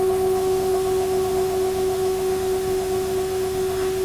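Metal singing bowl ringing: one steady tone with two fainter higher tones above it, its loudness wavering slightly.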